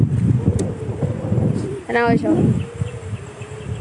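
A wavering low buzz, like an insect flying close to the microphone, with one short vocal sound a little after two seconds in.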